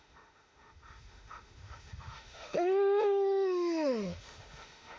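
An Alaskan malamute gives one long vocal call about three seconds in. The call holds at one pitch for about a second, then slides down as it trails off.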